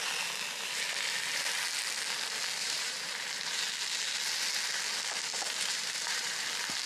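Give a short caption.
Beef searing in a hot cast-iron pan: a steady frying sizzle with scattered sharp pops and crackles of spitting fat.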